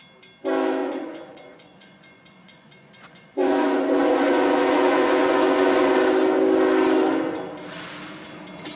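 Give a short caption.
CSX freight locomotive's horn sounding four blasts, long, long, short, long, the standard grade-crossing signal.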